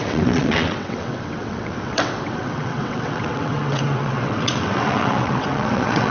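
Light handling noise and small sharp clicks from fingers and a tool working on an opened iPhone X's internals, with two clicks standing out about two and four and a half seconds in and fainter ticks after.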